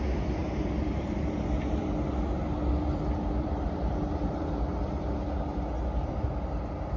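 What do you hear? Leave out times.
Single-engine floatplane's engine and propeller running steadily as it taxis on the water, heard from a distance.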